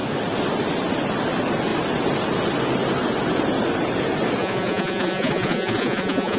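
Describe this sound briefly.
Steady rushing of a swift, shallow river running over rocks and boulders.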